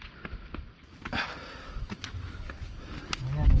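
Footsteps on a narrow dirt path through undergrowth: scattered soft clicks and scuffs, with a short rustle of leaves about one and a half seconds in and a low rumble on the microphone from about a second in.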